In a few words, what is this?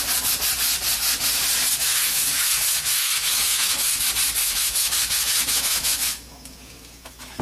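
scrub brush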